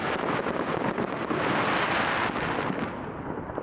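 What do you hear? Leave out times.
Fireworks firing in quick succession: a dense run of crackling and popping from bursting stars.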